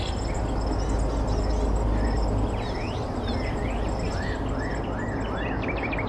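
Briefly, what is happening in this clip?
Several birds chirping and calling at once: rapid runs of high repeated chirps, quick sweeping notes, and short series of rising notes, over a steady low rumble.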